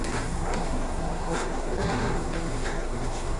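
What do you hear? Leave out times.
Steady low hum inside the passenger car of an ED4M electric train.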